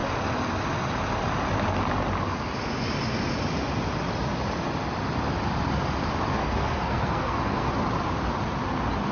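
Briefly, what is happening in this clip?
City street traffic: a steady wash of passing vehicles and engines.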